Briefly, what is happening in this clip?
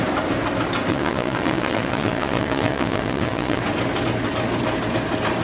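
Cassava brush washing and peeling machine running steadily: a constant mechanical hum from the motor and turning brush rollers, with water spraying and cassava pieces tumbling against the brushes.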